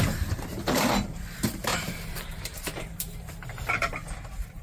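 Several sharp knocks and clatters of things being handled on wooden surfaces, the loudest about a second in. Near the end, water is poured from a plastic bottle into a stainless steel dog bowl.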